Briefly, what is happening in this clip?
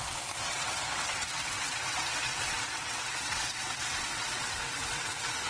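Chicken pieces frying in hot oil with onions, tomatoes and whole spices: a steady sizzle.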